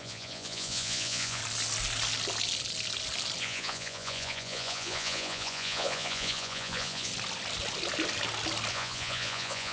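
Garden hose spraying water over a fish-cleaning table, rinsing blood off striped bass fillets: a steady splashing hiss that comes up about half a second in.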